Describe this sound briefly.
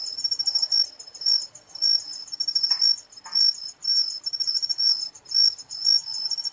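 Crickets chirping steadily: a high, rapidly pulsed trill broken by short regular gaps, with a fainter lower chirp beneath it. A brief low rumble comes late on.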